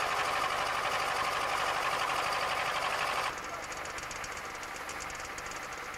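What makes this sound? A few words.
snowmobile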